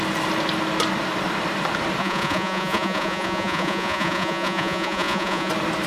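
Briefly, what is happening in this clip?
Hot oil sizzling in a wok over a steady low hum.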